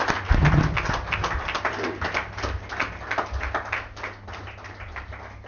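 Audience applauding, a crowd of hands clapping irregularly that dies away near the end.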